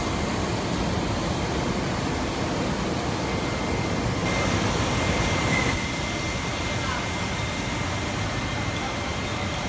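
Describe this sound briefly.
Steady machine noise of a Simonazzi Bluestar rotary isobaric filler running.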